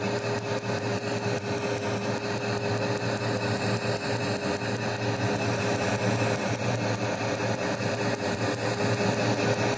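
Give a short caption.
Tri-Beam Q-switched Nd:YAG laser firing a rapid, regular series of pulses, each a sharp click, over the steady hum of the laser unit, as it treats a café-au-lait macule.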